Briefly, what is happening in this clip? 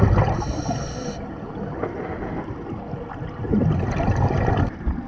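Scuba diver breathing through a regulator underwater.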